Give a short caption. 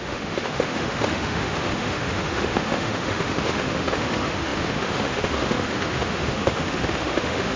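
Torrential rain falling steadily on the nylon fabric of a pop-up tent, heard from inside the tent as a dense, even hiss and patter.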